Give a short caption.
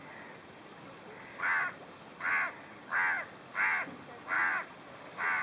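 House crow cawing.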